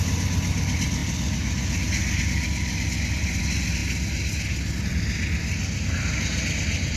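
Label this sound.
freight train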